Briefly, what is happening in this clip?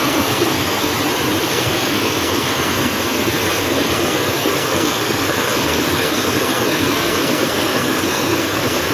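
Small river waterfall rushing steadily into a rocky pool, a continuous even roar of falling water with no breaks.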